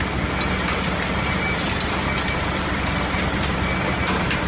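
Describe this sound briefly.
Heavy diesel engine idling steadily with a low drone, with scattered light metallic clicks and taps from the load being secured.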